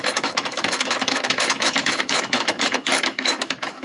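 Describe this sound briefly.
Rapid metal clattering and scraping as the removed exhaust pipe is worked loose and pulled out from under the car.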